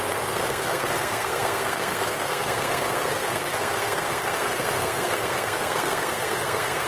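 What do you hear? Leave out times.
Heavy rain falling steadily: a morning downpour.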